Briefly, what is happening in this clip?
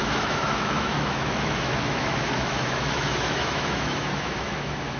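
V/Line VLocity diesel railcar passing close by.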